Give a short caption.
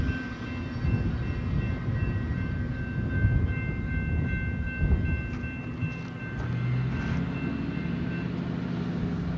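Double-stack intermodal freight cars rolling past, steel wheels clattering and rumbling on the rails.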